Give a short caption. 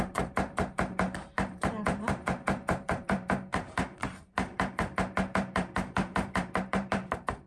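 Cleaver mincing garlic on a polypropylene cutting board.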